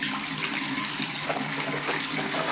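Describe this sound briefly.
Water running steadily from a bathroom tap, with a few faint brief knocks.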